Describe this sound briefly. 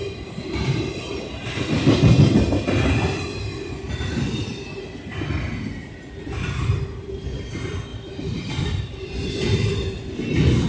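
Double-stack intermodal freight train rolling past close by: a steady rumble of steel wheels on rail that swells and fades as each car's wheel sets go by, with quick clacks over rail joints and a thin wheel squeal that keeps coming back.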